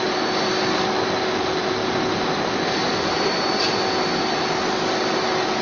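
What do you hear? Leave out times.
A steady workshop hum and hiss.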